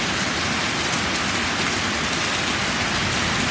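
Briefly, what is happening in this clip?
Steady thunderstorm rain pouring down on a flagstone patio and the surrounding trees.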